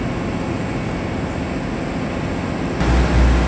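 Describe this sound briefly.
Steady rushing railway-station noise while a Korail RDC Mugunghwa diesel railcar approaches.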